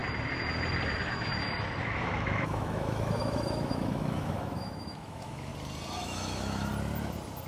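Road traffic close by: engines of cars, motorcycle taxis and trucks running in slow, congested traffic, a steady low rumble. About six seconds in, one engine's note rises as it revs.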